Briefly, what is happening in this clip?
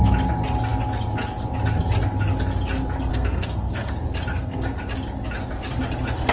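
Howard Miller triple chime mantel clock movement ticking steadily.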